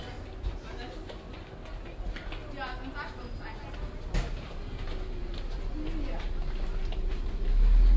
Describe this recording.
soundmap: köln/ nrw, rolltreppeneinfahrt und gang durch die neumarkt unterführung, passage nachmittags, rolltreppenauffahrt platz mitte, project: social ambiences/ listen to the people - in & outdoor nearfield recordings